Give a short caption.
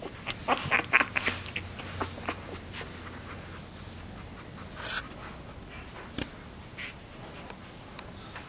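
Soft scratching and rustling on a fleece blanket as a very young boxer puppy is handled and crawls on it.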